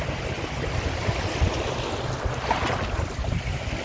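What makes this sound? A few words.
waves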